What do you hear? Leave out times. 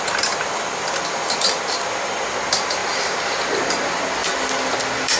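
A roller speargun being handled and rigged: irregular sharp clicks and light knocks of its parts.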